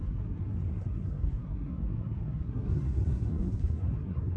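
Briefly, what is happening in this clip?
Steady low rumble of a car driving, its engine and tyres heard from inside the cabin.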